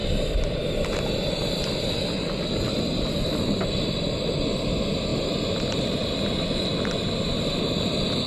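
Portable gas camping stove burner running under a pot of water on the boil: a steady rushing hiss that cuts off suddenly near the end.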